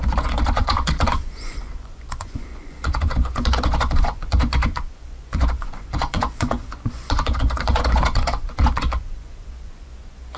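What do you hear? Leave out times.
Typing on a computer keyboard: runs of rapid keystrokes in four bursts with short pauses between.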